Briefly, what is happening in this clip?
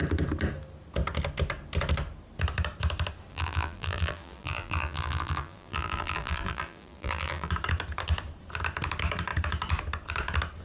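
Typing on a Corsair K65 Plus Wireless mechanical keyboard with linear Corsair Red switches.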